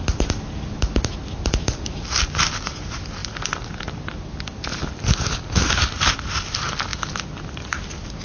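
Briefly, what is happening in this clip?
Dippin' Dots beaded ice cream chewed close to the microphone, the small frozen beads crunching and crackling between the teeth.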